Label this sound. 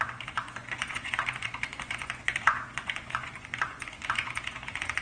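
mechanical keyboard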